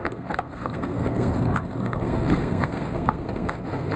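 A yellow padded paper mailer being torn open by hand, its paper and padded lining crinkling and ripping in irregular crackles.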